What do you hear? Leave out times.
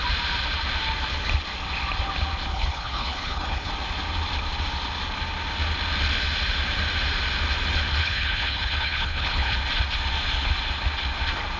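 Rental go-kart engine running hard while being driven around the track. Its note rises and falls gently as the kart slows for corners and speeds up again, over a constant low rumble.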